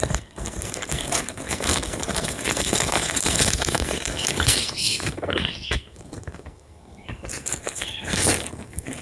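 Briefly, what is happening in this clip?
Guinea pigs chewing and tearing at plants: a dense, irregular crunching and crackling.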